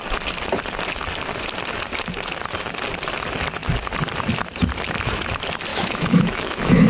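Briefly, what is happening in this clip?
Steady rain falling, a dense even patter.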